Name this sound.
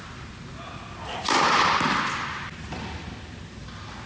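tennis racket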